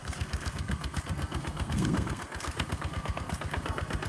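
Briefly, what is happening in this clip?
Kubota ZT155 DI single-cylinder diesel on a walk-behind hand tractor, chugging steadily in a fast even beat while the tractor works through deep paddy mud.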